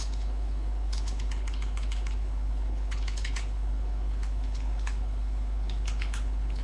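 Computer keyboard typing in several short runs of quick keystrokes, mostly repeated presses of the dash key, over a steady low hum.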